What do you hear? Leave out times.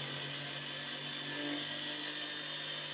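Small electric grinder with a glass jar running steadily, grinding a cup of dry semolina into a fine, flour-like powder.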